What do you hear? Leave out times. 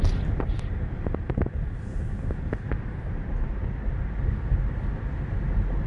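Car interior road noise while driving at about 27 mph: a steady low rumble of tyres and engine heard inside the cabin.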